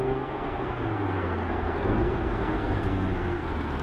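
Audi TT RS's 2.5-litre turbocharged five-cylinder engine running as the car drives up close, its note rising and falling with the throttle.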